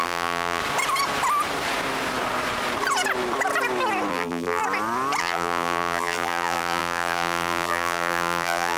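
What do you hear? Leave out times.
Motorcycle engine heard from the rider's seat.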